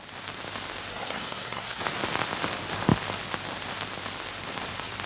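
Steady crackling hiss, dense with small clicks, with a faint low hum underneath. It fades in at the start and has one sharper pop about three seconds in.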